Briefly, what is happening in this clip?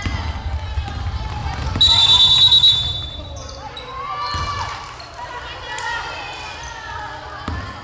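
Basketball game sounds on a gym court.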